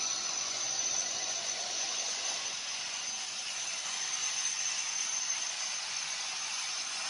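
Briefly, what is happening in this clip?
400 amp high-definition CNC plasma cutting torch: after a quieter hiss.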